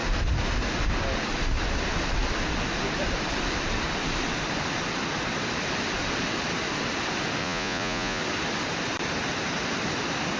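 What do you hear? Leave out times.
Steady rushing of whitewater pouring over Brooks Falls.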